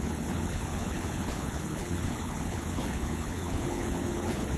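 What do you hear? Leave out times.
Steady engine rumble under an even rush of wind and water noise, as heard aboard a moving vessel or vehicle.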